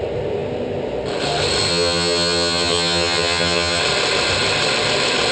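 Cordless drill with a 9/64 bit boring into the thin aluminum outer tube of a Showa closed-cartridge damping rod, drilling out a staked point that pins the rod-seal holder into its threads. The drill runs at a steady speed and grows louder and brighter about a second in as it bites.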